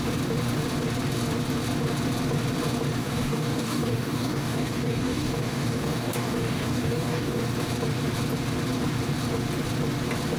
East Austin, Austin, TX, USA - Woodshop Laundry
Recorded with a pair of DPA 4060s and a Marantz PMD661.